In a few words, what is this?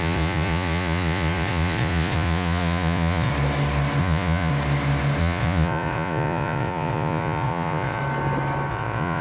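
feed blower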